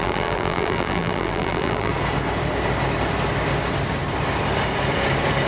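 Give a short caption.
Mack CV713 Granite roll-off truck's 335 hp Mack diesel engine running with a steady low drone.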